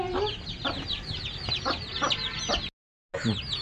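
A brood of chicken chicks peeping continuously in many short, high, falling chirps, with a few soft knocks. The sound cuts out for a moment about three seconds in.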